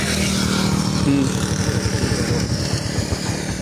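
Motorcycle engine running steadily while riding, a fast even chugging, with wind hissing over the microphone.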